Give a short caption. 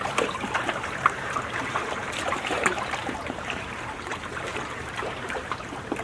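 Water splashing and trickling around sprint canoes as paddles strike the water, with many small irregular splashes over a steady wash.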